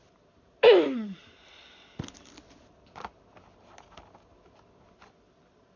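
Cardboard and plastic packaging of a skincare set being handled and opened: scattered clicks and taps, with one loud short sound falling in pitch about half a second in.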